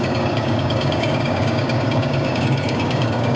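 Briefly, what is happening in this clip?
White Cap VG2200LJG automatic steam capper running under power: its drive gearing and tabletop conveyor chain make a loud, steady mechanical sound with several steady tones layered through it.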